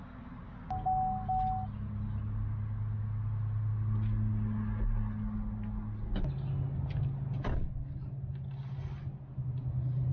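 Car running with a steady low hum. Two short beeps come about half a second in, and two sharp knocks come a little past the middle.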